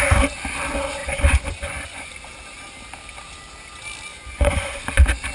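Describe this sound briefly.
Muffled irregular thumps and rubbing on a GoPro in its waterproof housing, with some wind on the microphone, as the angler pumps and reels a bent fishing rod. The knocks come in two bursts.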